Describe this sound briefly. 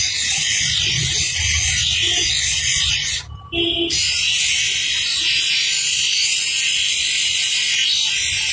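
Spectacle lens being ground by hand against the water-fed spinning wheel of a manual lens grooving machine.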